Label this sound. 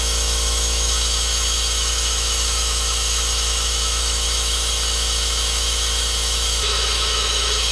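air tool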